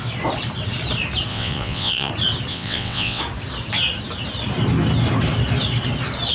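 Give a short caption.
Close-up eating sounds: crunching of papad and chewing.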